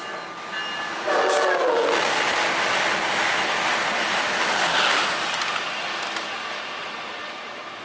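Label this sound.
train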